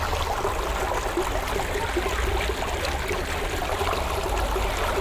troisvierges, small stream
The sound of a small vivid stream running here under the shadow of some bigger trees. In the distance a passing train.
Troisvierges, Kleiner Fluss
Das Geräusch von einem kleinen lebhaften Bach, der hier im Schatten von etwas größeren Bäumen fließt. In der Ferne ein vorbeifahrender Zug.
Troisvierges, petit ruisseau
Le son d’un petit ruisseau vif coulant ici à l’ombre de gros arbres. Dans le lointain, on entend un train qui passe.
Project - Klangraum Our - topographic field recordings, sound objects and social ambiences